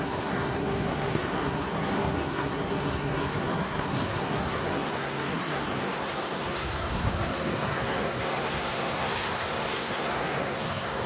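Steady rushing of falling water from the waterfalls inside the ride's show cave, with no break. The hiss grows a little brighter in the second half.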